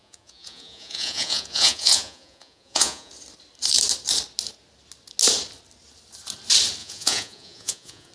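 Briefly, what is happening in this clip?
Clear plastic shrink-wrap on a small cardboard box being picked at and torn open with a fingernail.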